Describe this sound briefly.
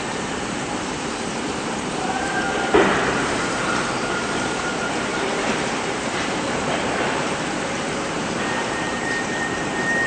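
Portable butane cassette stove's gas burner running with a steady hiss.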